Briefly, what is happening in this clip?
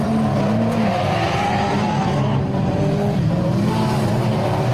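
Several stock-car engines revving and running together, their pitches rising and falling unevenly as the cars race and collide on a dirt track.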